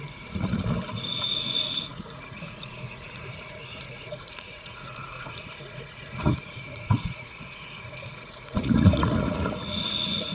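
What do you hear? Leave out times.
Scuba diver's regulator breathing underwater: five breaths at irregular intervals, each a short hiss of inhaled air and a rush of exhaled bubbles.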